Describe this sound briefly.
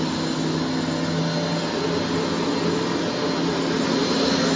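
Riccar dual-motor upright vacuum cleaner running on carpet: a steady motor hum and whine over an even rushing of air.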